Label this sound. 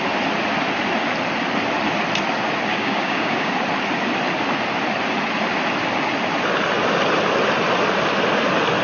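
stream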